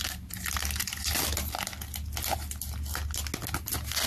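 Foil wrapper of a hockey card pack being torn open and crinkled by hand: a run of sharp crackles and rips, the loudest tear about one and a half seconds in.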